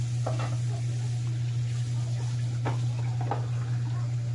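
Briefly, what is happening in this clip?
Kitchen tap running into a sink while a plastic tub and dishes are rinsed under it.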